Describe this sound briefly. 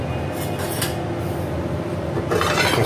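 Metal frying pan (tawa) knocking and scraping against the gas stove's metal pan support as it is lifted off.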